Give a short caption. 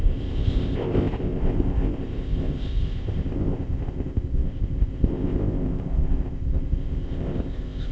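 Wind buffeting the camera microphone during a tandem paraglider flight: a loud, low rumble that swells and fades in gusts.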